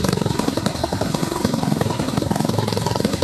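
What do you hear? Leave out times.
Saito 125GK four-stroke glow model-airplane engine running on the ground, turning a propeller that is too large for it, on 5% nitro fuel.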